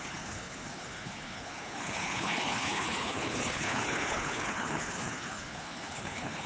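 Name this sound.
ocean waves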